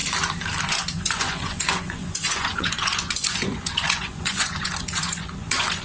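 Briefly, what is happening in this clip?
Metal spatula stirring green mussels in their shells in a wok: the shells clatter and scrape against each other and the pan in quick, irregular clicks.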